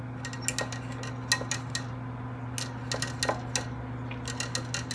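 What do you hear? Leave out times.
Steady low electrical hum.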